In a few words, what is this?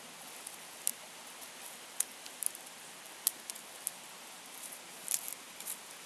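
twigs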